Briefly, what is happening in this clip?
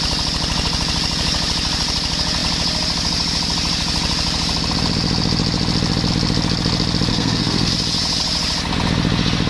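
Stationary engine driving a belt-driven bench circular saw, the blade cutting lengthwise through a coconut-wood beam with a high whine.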